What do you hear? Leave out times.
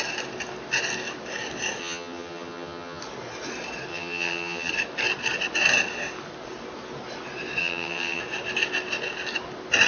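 Hand chisel paring walnut, a series of short slicing strokes that each lift a curled shaving, with a few sharper clicks of the blade on the wood.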